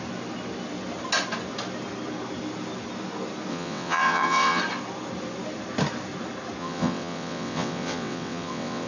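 Metal platters and pans clanking on a stainless steel counter: a few single knocks and one louder, ringing clatter about halfway through, over a steady background hum.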